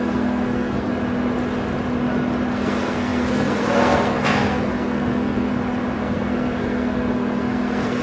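Berthed ferry MV Salish Orca running with a steady low hum. Small waves wash against the shore now and then, most clearly about three and a half seconds in and again near the end.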